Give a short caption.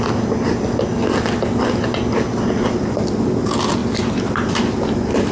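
A person chewing a mouthful of nacho pasta with a crunchy chip, close to the microphone: faint, irregular crunching and small clicks.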